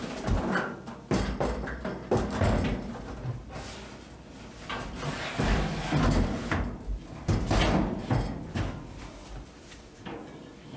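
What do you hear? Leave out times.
Irregular knocks, clunks and scrapes as a metal fireplace firebox is handled and fitted into its wooden mantel.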